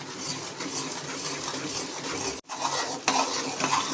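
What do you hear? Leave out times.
A metal spoon stirring and scraping through thick gram flour (besan) roasting in ghee in a metal pot, in irregular strokes against the sides and bottom.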